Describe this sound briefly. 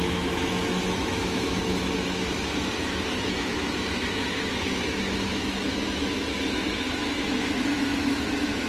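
InterCity passenger train hauled by an EP09 electric locomotive departing.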